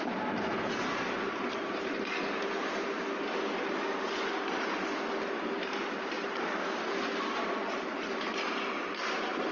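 Ice skate blades scraping and carving on rink ice, with scattered sharp knocks, over a steady hum of the rink's machinery.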